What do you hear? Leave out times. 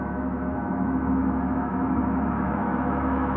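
Gongs sounding together in a gong bath.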